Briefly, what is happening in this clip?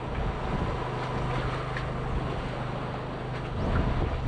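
Steady engine hum from a fishing boat, with wind rushing on the microphone.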